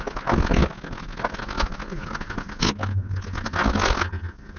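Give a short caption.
Footsteps and shuffling on a debris-strewn concrete floor with clothing and gear rustling, broken by a few sharp clicks.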